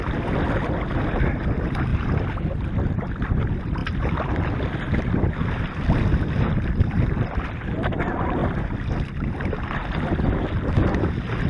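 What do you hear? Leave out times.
Wind rushing over the microphone, with choppy lake water splashing against a kayak's bow.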